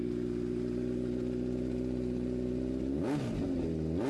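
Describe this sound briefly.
Kawasaki Z900's inline-four engine through an Akrapovic exhaust.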